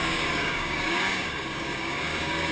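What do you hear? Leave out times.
Honda sport quad's engine run hard under throttle, its pitch climbing and dropping again and again through throttle and gear changes, with wind rushing over the microphone.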